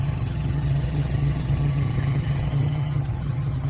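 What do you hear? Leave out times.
Motorcycle engine running steadily as it rides along a dirt forest track, a constant low hum.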